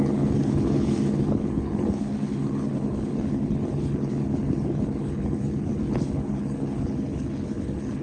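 Engines of a large party fishing boat passing at cruising throttle: a steady low drone that eases slightly as it moves off, with the rush of its wake and wind on the microphone.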